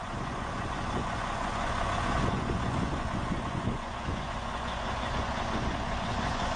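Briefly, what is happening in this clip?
Caterpillar C12 inline-six turbo diesel of a Sterling AT9500 semi tractor idling steadily while parked.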